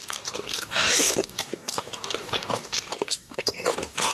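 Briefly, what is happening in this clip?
Close-up crunching and chewing of whole spicy shrimp, the shells cracking between the teeth in many quick, sharp crunches.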